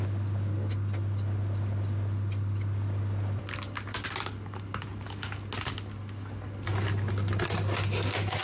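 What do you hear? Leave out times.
Kitchen clatter: plates, a glass bowl and cutlery knocked and set down in short clusters of clinks and knocks.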